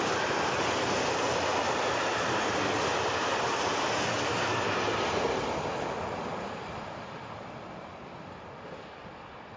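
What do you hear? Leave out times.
SNCF BB 36000-class electric locomotive 36012 passing with a long freight train of flat wagons. A falling whine comes as the locomotive goes by.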